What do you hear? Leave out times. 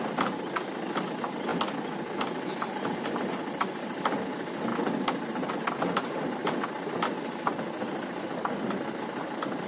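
Mahindra Bolero pickup rolling slowly over a rough, rutted dirt track, its body and load bed rattling steadily with frequent sharp knocks and clanks as it jolts over the bumps.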